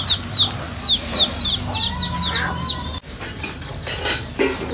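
Chicks peeping: a quick run of short, falling high chirps, several a second, that breaks off about three seconds in, leaving fainter yard noise.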